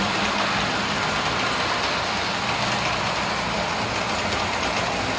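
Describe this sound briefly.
HO scale model trains running on the layout's track: a steady rolling rumble of wheels on the rails with a low motor hum as coaches and a steam locomotive pass.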